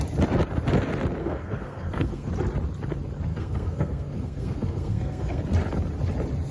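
Heavy wind buffeting the microphone over the steady drone of a PW 25 panga's engine running at speed, with irregular knocks and splashes as the hull slaps through choppy water.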